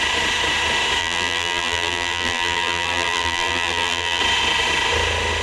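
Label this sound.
milling machine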